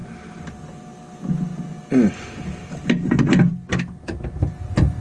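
Scattered clicks and knocks of hand work on a car's transmission mount from underneath, with a quick cluster of them about three seconds in. About two seconds in comes a short, falling pitched sound.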